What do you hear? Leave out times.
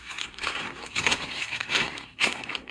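A person chewing mouthfuls of French Toast Crunch, a crisp sweetened corn cereal.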